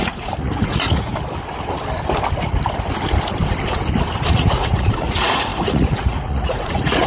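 Wind buffeting the phone's microphone over choppy open water, with a sharp knock about a second in and a few lighter clicks and rustles of handling after it.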